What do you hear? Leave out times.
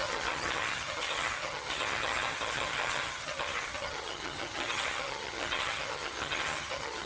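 Common-rail diesel engine of a Hyundai Grand Starex running just after being started, its speed rising and falling several times. It is in emergency mode after a cylinder-head job in which the valves struck the pistons and the fuel injectors had seized.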